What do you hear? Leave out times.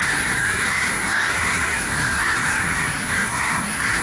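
A dense chorus of many birds calling at once, the calls overlapping without a break.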